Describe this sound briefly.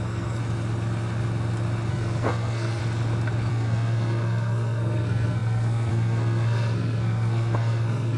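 Microwave oven running: a steady low electrical hum with fan noise.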